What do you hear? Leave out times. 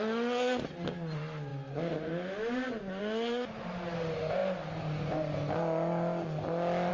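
Rally cars driven hard on a tarmac stage, one after another. Each engine revs up and drops sharply through gear changes and lifts, again and again.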